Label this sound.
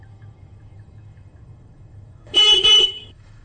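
motorcycle horn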